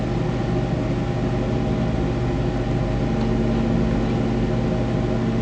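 Steady low hum with a faint hiss, unchanging throughout.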